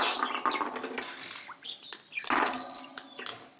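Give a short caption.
Budgerigar chirping and chattering while knocking small toy balls about, with irregular clicks and clatters mixed with short chirps.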